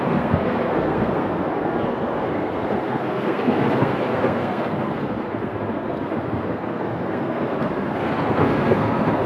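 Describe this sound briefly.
Wind and lapping water.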